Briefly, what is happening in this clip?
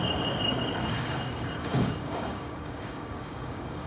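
Thomson-East Coast Line CT251 metro train at a station: a steady high door warning tone with a burst of quick beeps.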